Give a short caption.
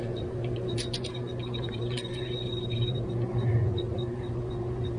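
Spinning reel being worked while a hooked trout is played.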